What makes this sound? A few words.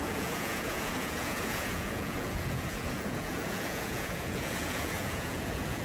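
sea waves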